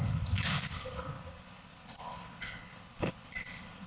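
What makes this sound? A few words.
computer mouse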